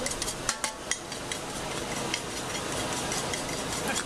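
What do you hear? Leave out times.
Metal ladles scraping and clinking against a large wok as a big batch of instant noodles (Maggi mee goreng) is stir-fried, with repeated sharp clinks over a steady sizzle.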